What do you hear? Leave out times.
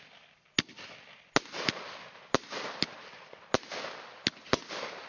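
Lesli Bulldozer firework cake firing.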